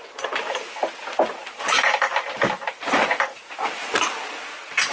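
Irregular soft clicks, knocks and rustles of a person moving about a small room and handling things, with a few sharper knocks in the middle.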